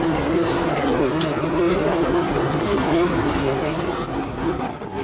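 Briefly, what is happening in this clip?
Steam tram train running along the track, heard from an open carriage platform: a steady rumble and clatter of the wheels on the rails.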